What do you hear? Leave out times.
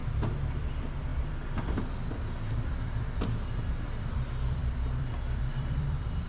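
Scattered clicks and knocks.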